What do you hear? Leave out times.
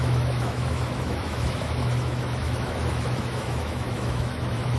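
A boat's engine running at a steady low hum, with water rushing past the hull and wind on the microphone.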